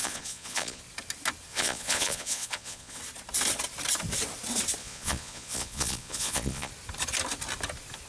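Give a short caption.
Plastic steering-column trim on a 1996 Chevrolet Suburban being pulled and worked loose by hand: irregular clicks, creaks and knocks, with a few dull thumps.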